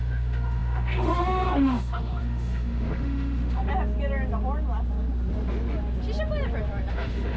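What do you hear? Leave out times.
Sailboat's inboard engine running with a steady low drone while the boat motors along.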